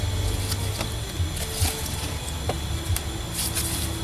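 Scattered light clicks and taps of tools and small metal transmission parts being handled during a teardown, over a steady low hum.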